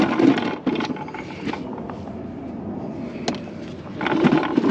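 Discarded toys and other junk being handled and shifted about: scraping with a few sharp knocks.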